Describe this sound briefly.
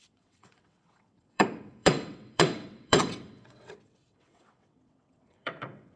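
Hammer blows on the back of the steel flange of a Ford Five Hundred rear wheel hub, each with a short metallic ring, driving the seized hub and bearing out of the knuckle.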